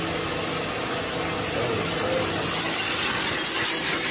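Pressure washer wand spraying a steady, hissing high-pressure jet of water into a car's engine bay, with a faint steady hum beneath it. It gets a little louder near the end.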